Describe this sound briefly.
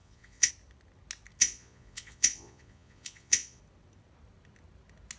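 A hand-held lighter clicked over and over.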